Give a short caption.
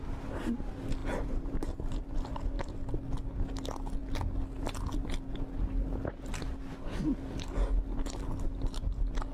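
Close-miked eating sounds of a person biting into and chewing a soft yellow roll.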